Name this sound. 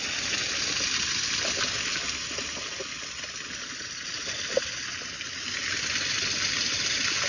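ambient noise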